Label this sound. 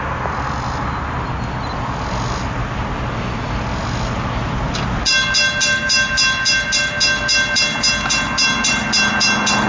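crossing bell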